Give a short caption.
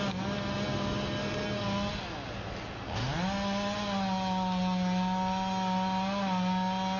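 Chainsaw running hard at high revs while cutting the top out of a tall cottonwood.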